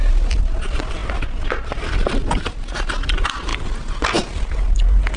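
Close-miked mouth sounds of a person eating a soft ice cream bar: scattered wet chewing clicks and smacks, with a bite into the bar near the end, over a steady low hum.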